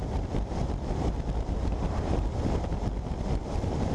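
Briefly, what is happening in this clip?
Wind rushing over the microphone of a Yamaha FJR1300 sport-touring motorcycle riding at road speed. A deep, steady rush, with the bike's engine and road noise blended underneath.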